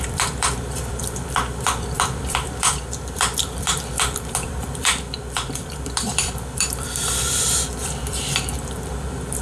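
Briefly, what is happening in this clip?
Chopsticks and a spoon clicking and scraping against bowls as potatoes are mashed and mixed into rice and stew sauce, a run of short sharp clinks with a few louder knocks.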